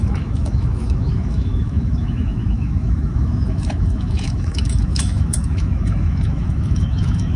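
A dog crunching dry kibble from a steel bowl: a run of short, sharp crunches, densest in the middle, over a steady low rumble.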